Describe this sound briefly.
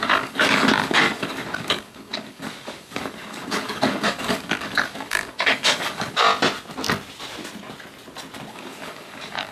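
Plastic front-cover fairing of a Honda Africa Twin being handled and pressed into place: irregular light clicks, taps and rustles of plastic against plastic.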